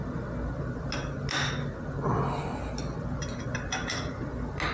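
Scattered light clicks and taps of hand tools and small metal parts as a phone-mount bracket is fitted and tightened, about half a dozen in all, the sharpest about one and a half seconds in and near the end.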